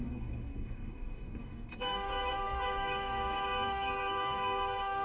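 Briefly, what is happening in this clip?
Road and tyre noise of a car driving at speed.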